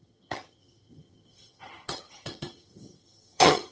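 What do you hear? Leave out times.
Fluted metal pastry ring knocking and clinking against the work surface as puff pastry is cut: a few light knocks.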